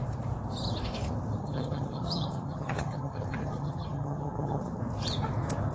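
Backyard chicken flock: a few short, high chirps and soft calls scattered over a steady low rumble.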